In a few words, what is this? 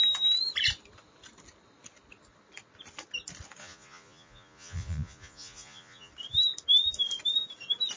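budgerigar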